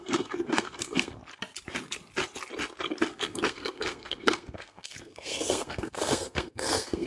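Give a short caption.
Close-miked mukbang eating: steady, fast chewing and mouth smacking on ramyeon noodles, fried dumplings and kimchi. There are a few louder slurps along the way.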